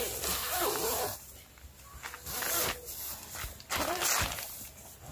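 Plastic tarp crinkling and rustling as someone steps and shifts their feet on it, the loudest crackle about four seconds in. A few faint short rising-and-falling whines can be heard between the crackles.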